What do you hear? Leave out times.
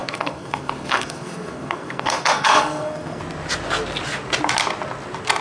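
Irregular light clicks and taps of small parts and wiring being handled and fitted inside a Honda CD 70 motorcycle's headlight shell, a few sharper knocks among them.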